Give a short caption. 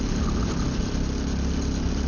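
Briggs & Stratton four-stroke single-cylinder kart engine running at racing speed, its pitch rising and falling as the driver goes on and off the throttle through the corners.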